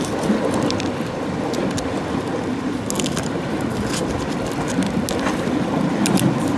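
Steel forceps gripping and prying gooseneck barnacles off a rock: scattered sharp clicks and crunches of shell and metal, over a steady low background rush.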